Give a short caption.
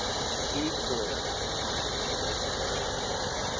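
1955 Ford Thunderbird's V8 engine idling steadily.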